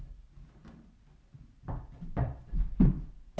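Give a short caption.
A run of thumps and bangs from dunking on a door-mounted mini basketball hoop: feet landing on the floor and the ball and hoop banging against the door.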